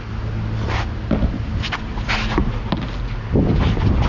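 Padel rally: a quick series of sharp knocks, about six in two seconds, from the ball off rackets and the court. Scuffling footsteps on the court near the end.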